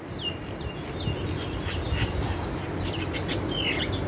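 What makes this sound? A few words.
myna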